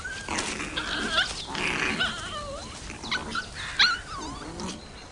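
Asiatic raccoon dog pups whimpering and whining: many short, high, wavering calls, one after another.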